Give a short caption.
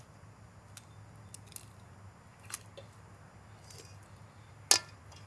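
A few sharp clicks and knocks over a low steady background hum.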